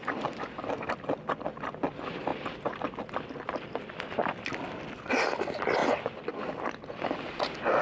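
Close-miked chewing and crunching of crispy breaded fried chicken: a steady run of small crunches and clicks, with louder crackling about five seconds in and again near the end as a fresh bite is taken.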